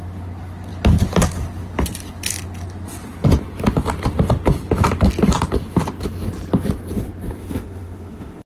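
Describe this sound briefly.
Kittens playing around a fabric cat bed: scattered scratching and scraping of paws and claws on the bed, with a few sharp thumps.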